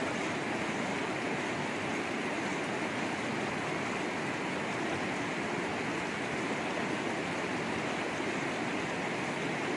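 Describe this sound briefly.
Fast, shallow river current rushing and churning at the foot of a concrete dam, with water spilling down the dam face: a steady, unbroken rush of water.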